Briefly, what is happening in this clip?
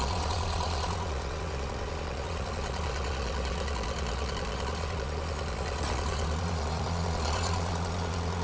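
Case 580E backhoe loader's diesel engine idling steadily.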